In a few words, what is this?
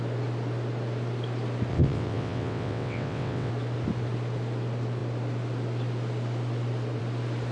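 room tone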